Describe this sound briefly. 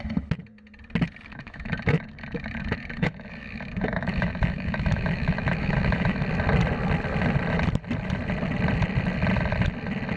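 Mountain bike descending a dirt trail at speed: wind rushing over the camera microphone and the knobby tyre rolling over dirt, with frequent rattles and knocks as the bike runs over bumps.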